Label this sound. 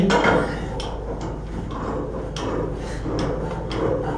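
boiler tube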